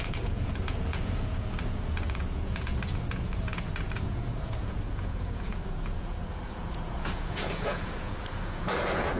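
Volvo B9TL double-decker bus's six-cylinder diesel engine thrashing under load, heard from inside the bus as a loud, steady low rumble, with many sharp clicks and rattles. A short burst of air hiss comes about eight and a half seconds in.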